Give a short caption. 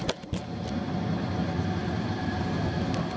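Airliner cabin noise while the plane rolls along the ground after landing: a steady engine hum and low rumble.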